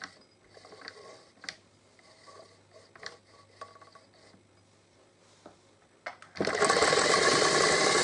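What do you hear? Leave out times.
Singer 185K electric sewing machine stitching fabric.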